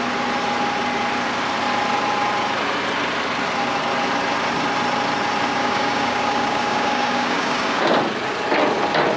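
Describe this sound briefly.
Truck-mounted hydraulic loader crane working off the lorry's running engine: a steady engine drone with a whine that comes and goes as the crane lifts and lowers a heavy metal wheeling machine.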